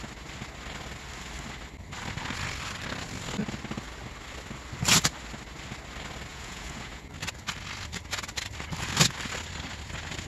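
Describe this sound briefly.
A nylon scrubbing pad worked back and forth over a vinyl snowmobile seat cover lathered in foaming degreaser, a steady wet scrubbing.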